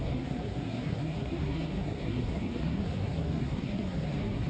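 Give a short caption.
Mosquito NRG powered hang-glider harness's small two-stroke engine and propeller droning steadily in flight, mixed with wind rushing past the microphone.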